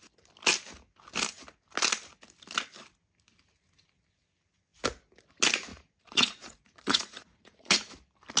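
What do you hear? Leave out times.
Slime being pressed and squeezed by hand, making a run of sharp pops and crackles.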